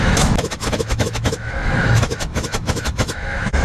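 Framing nail gun driving nails into 2x lumber: two quick runs of sharp shots, each about a second long, and one more shot near the end.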